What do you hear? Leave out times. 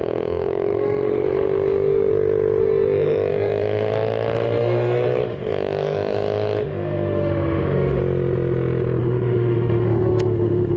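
50cc moped engines running as the pit bikes ride along.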